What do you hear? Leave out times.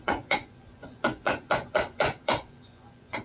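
Small hammer tapping tack nails into the edge of a wooden bar stool seat.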